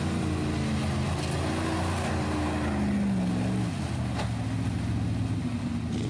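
Modified pickup truck's engine running loud at raised revs, which drop about four seconds in and then hold steady.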